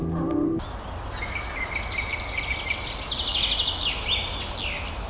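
Many small birds chirping and whistling over one another in dense, rapid calls, starting abruptly about half a second in.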